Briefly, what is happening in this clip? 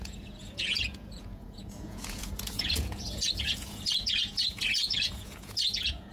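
Plastic candy wrappers crinkling and crackling in the hands as sweets are unwrapped, in irregular bursts.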